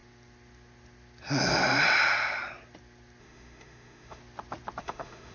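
A man's long, heavy sigh of exasperation, followed a couple of seconds later by a run of light clicks from handling parts.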